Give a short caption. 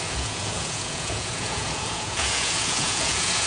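Chopped bitter gourd and onions sizzling in hot oil in a stainless steel pan.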